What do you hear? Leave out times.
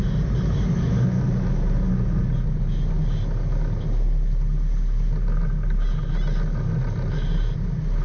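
Sport-fishing boat's engine running steadily under way, a deep, even drone, with water churning in the wake behind the stern.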